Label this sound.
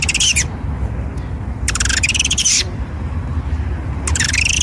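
bird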